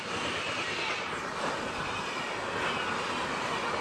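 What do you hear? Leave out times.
Red-and-grey LHB passenger coaches of an Indian Railways express running through at speed: a steady, loud rush of steel wheels on the rails, thick with rapid clicking.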